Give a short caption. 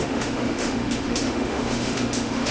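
Steady low machine hum with scattered light clicks and ticks at irregular intervals.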